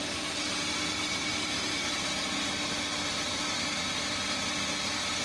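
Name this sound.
lathe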